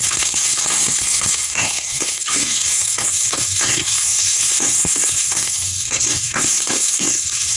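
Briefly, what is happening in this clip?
Sliced ginger, garlic and onion sizzling in hot oil in a metal pot, with a cooking utensil scraping and clicking against the pot as they are stirred. The aromatics are being sautéed until lightly browned.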